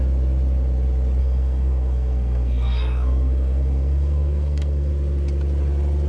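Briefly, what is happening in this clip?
Vehicle engine pulling steadily under load with a loud, even low drone.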